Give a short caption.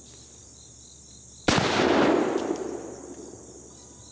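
Uberti replica Remington cartridge conversion revolver firing black powder .44-40 cartridges: about a dozen shots, each with a rolling echo.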